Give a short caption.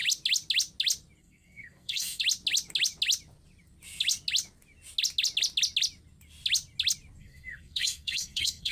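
Bar-winged prinia (ciblek) singing.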